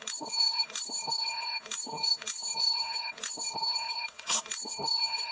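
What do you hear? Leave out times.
Chrome desk (service) bell struck over and over.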